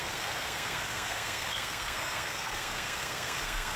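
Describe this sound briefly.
Shallow creek water spilling over a low rock ledge in small cascades, a steady flowing sound.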